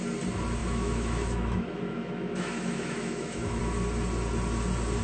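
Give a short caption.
Airbrush hissing as clear coat is sprayed, over the steady hum of the airbrush compressor and spray-booth fan.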